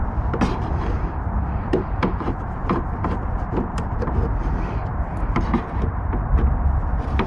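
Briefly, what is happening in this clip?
Screwdriver prying and scraping at the clips and fittings on the back of a Honda Gold Wing's hard plastic body panel: irregular clicks, knocks and scrapes of the metal tip on plastic.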